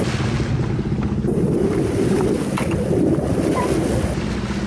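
Wind buffeting the microphone over the steady hum of a sailboat's engine motoring along, with water washing past the hull. A single sharp click comes a little before halfway through.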